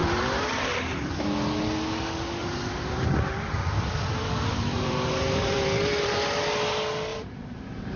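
Car engines at full throttle in a highway race, their pitch climbing steadily and dropping at gear changes about one and a half and five seconds in. About seven and a half seconds in the throttle is lifted and the sound falls to a lower, steadier drone. Heavy wind and road noise throughout, heard from inside a following car.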